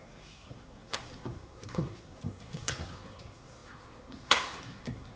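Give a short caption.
Badminton rally.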